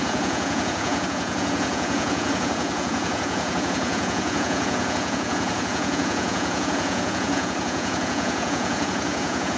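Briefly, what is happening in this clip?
Two-wheel tractor engine running steadily, driving a homemade rice huller as it mills rice.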